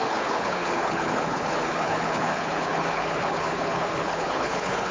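A crane's engine running steadily while hoisting a boat in slings: a constant hum over a wide background rush.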